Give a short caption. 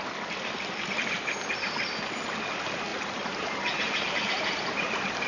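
Bird calls.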